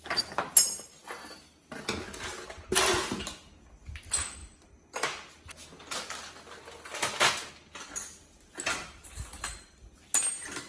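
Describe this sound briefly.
Small greasy metal engine parts, bolts and pieces being picked up and set down in a steel tray, with irregular clinks and clatters, some in quick clusters.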